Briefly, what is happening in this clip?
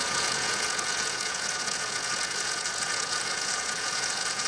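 Belt-driven lathe turning a large stepped pulley while an old hand-forged boring bar cuts in its bore: a steady machine whir with a high cutting hiss.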